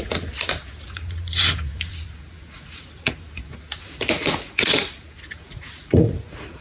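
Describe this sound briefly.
Nail-stamping tools handled on a metal stamping plate: a scraper scraping across the plate and a silicone stamper set down and lifted. There are a few sharp clicks and short scrapes.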